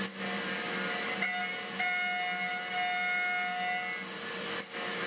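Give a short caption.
Spindle of a home-built CNC milling machine cutting steel with an end mill.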